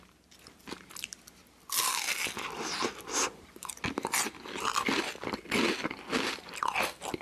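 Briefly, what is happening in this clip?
Close-miked eating of soft-serve ice cream in a wafer cone: quiet mouth clicks and chewing.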